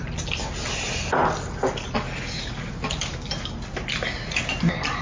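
Eating at a table: quiet chewing and slurping of noodles, with chopsticks clicking against bowls now and then and one sharper click about one and a half seconds in.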